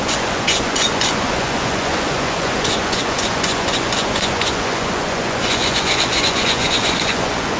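Brass wire brush scrubbing rust off a sump pump's heavy metal switch box: faint scratchy strokes in short bursts, with a quicker run of strokes near the end.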